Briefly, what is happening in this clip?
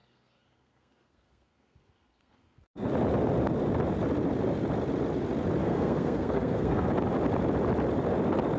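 Wind buffeting the microphone.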